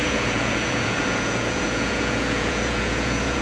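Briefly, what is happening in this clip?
Steady low rumble and hiss with a faint constant tone, unchanging throughout, with no distinct events.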